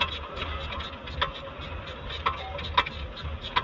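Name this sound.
wrench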